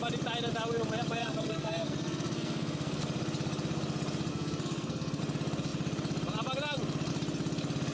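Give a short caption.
Small outrigger boat's engine running steadily under way, with a man's voice heard over it at times.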